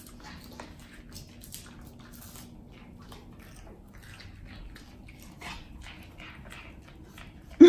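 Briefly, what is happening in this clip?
Small maltipoo eating: faint, irregular crunching and clicking of chewing.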